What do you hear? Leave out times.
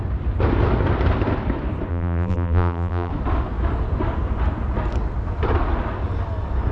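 Skyscraper-launched New Year's fireworks going off in a continuous barrage of booms and bangs over a steady low rumble.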